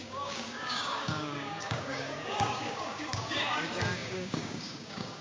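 Voices of players and onlookers calling out during a basketball game, broken by several sharp thuds of the ball bouncing.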